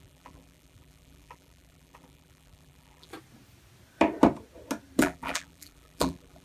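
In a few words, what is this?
tool clicks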